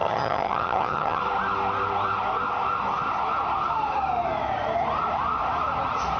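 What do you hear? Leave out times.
Emergency vehicle siren switching between a slow wail that falls and rises and a fast warbling yelp, over a low rumble.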